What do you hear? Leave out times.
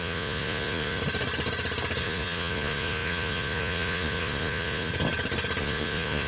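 Small engine of a motorized outrigger fishing boat running steadily close by, with a steady high whine above its chugging.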